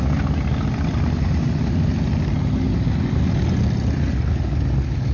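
Several cruiser and touring motorcycles riding slowly past, a loud, steady, low engine rumble.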